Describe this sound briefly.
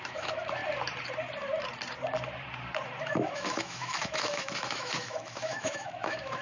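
Small cardboard boxes being handled and opened by hand: scattered light taps, clicks and scrapes of thin card.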